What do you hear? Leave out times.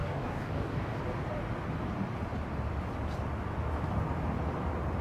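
Parked coach's engine idling, a steady low rumble.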